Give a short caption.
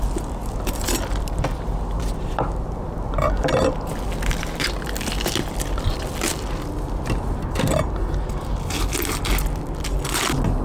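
A whole roasted lamb being carved with a knife on a wooden board: irregular crackling, scraping and tearing as the crisp roasted skin and meat are cut and pulled apart, with sharp cracks as joints give way.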